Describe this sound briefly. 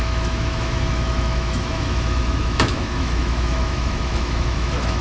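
Taichung MRT train heard from inside the car.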